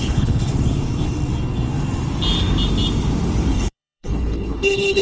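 Riding in an auto-rickshaw: its small engine running with road and traffic noise. The sound drops out for a moment about four seconds in, then a vehicle horn honks for just under a second.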